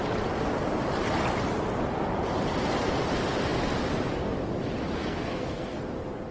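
A steady, even rushing ambience like wind that fades out over the last couple of seconds.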